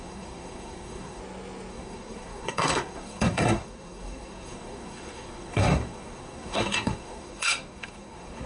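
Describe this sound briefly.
Metal parts of a dishwasher motor being handled and set down on a steel workbench.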